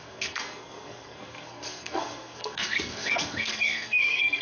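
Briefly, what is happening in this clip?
Bird-like chirping.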